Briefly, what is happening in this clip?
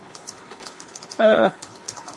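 Keys on an AlphaSmart NEO portable word processor's keyboard clicking as a sentence is typed at an even pace.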